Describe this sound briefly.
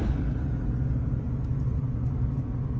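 Steady low road and engine rumble heard inside a moving car's cabin.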